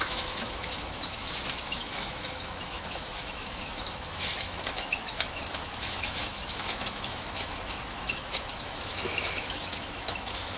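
Engine oil dripping from the Honda Civic's open sump drain hole into a drain pan: scattered drops over a steady faint trickle.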